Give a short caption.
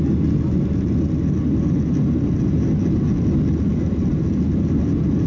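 Boeing 737-700's CFM56-7B jet engines and airflow heard inside the cabin, a steady low roar at climb power just after takeoff, with a faint steady high whine above it.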